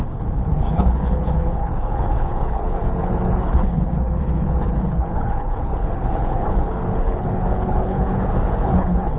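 Modified Abarth 500's turbocharged 1.4 T-Jet engine heard from inside the cabin while driving, running at a fairly steady pitch with road rumble underneath, the note shifting slightly a few times.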